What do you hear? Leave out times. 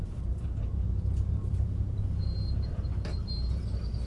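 Renault Clio RS 200's four-cylinder engine heard from inside the cabin while rolling slowly in first gear. It runs as a low, rough hum off the throttle.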